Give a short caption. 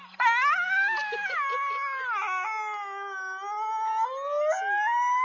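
Coyote howling.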